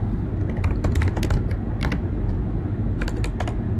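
Typing on a computer keyboard: irregular key clicks, coming in quick runs about a second in and again near the end.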